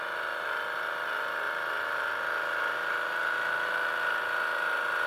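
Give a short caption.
Radio-controlled scale model Kenworth 850 logging truck driving under a heavy log load: a steady whine from its electric drive motor and gearbox, wavering slightly in pitch.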